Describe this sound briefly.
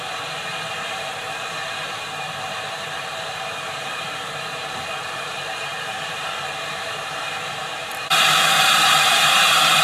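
Steady steam hiss from a standing steam locomotive.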